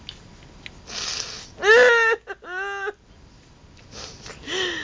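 A woman laughing breathlessly: wheezing, gasping breaths broken by high squealing laughs, the loudest about two seconds in, another near the end.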